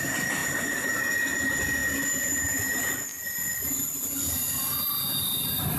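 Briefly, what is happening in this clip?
Double-stack intermodal container train rolling past at close range, its steel wheels running loud and steady on the rails.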